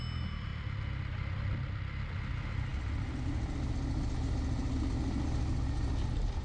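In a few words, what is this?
motorcycle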